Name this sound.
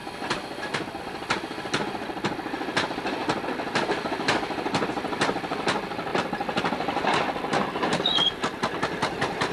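railroad motorcar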